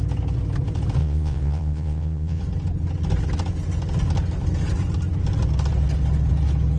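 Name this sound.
pickup truck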